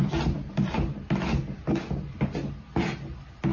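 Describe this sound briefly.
Chef's knife mincing onion on a plastic cutting board.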